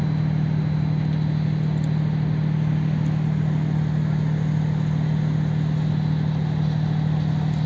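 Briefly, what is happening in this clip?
Steady low engine hum, running at an even level throughout with no change in pitch.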